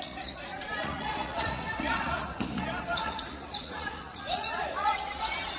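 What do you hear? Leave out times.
Basketball game sounds in a large gym.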